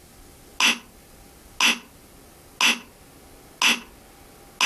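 Short test ticks played through a Mikado MD-SBT25 Bluetooth soundbar by a latency-test app on a phone, one every second, five in all, each dying away quickly.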